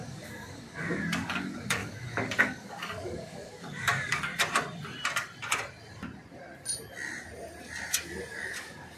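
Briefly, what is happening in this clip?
Irregular metallic clicks and taps of a hand wrench working bolts and clamps on aluminium solar-panel mounting rails.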